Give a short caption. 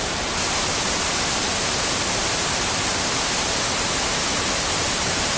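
TV static: a steady, even hiss that stays the same throughout, strongest in the high treble.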